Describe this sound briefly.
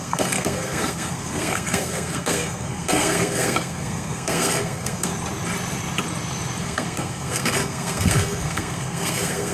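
A spoon stirring milk in an aluminium pot, scraping and clicking against the metal in an irregular rhythm.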